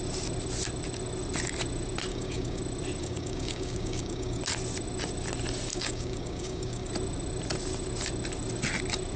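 Trading cards and rigid plastic top loaders being handled, making irregular light clicks and taps as cards are slid into the holders and set down. A steady faint hum runs underneath.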